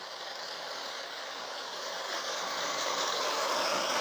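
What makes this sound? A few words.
gravity cart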